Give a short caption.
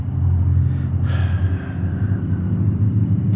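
Car engine turning over on the starter, a steady low rumble that never catches: the fuel tank has been drained.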